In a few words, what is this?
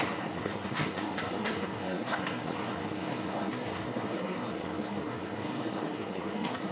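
room tone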